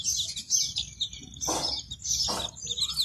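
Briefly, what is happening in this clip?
Chicks peeping in a constant run of short, high chirps.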